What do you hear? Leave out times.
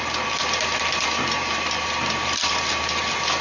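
Robust wood lathe running with a steady whine and a fast, even ticking.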